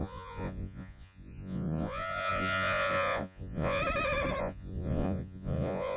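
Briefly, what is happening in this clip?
Horses whinnying: several wavering, pitched calls one after another.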